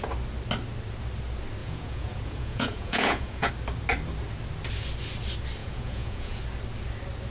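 Hands handling a hair weft against a wig cap: scattered soft clicks, a louder cluster of clicks a little over two and a half seconds in, and a stretch of soft rustling of hair about four and a half to six and a half seconds in, over a steady low hum.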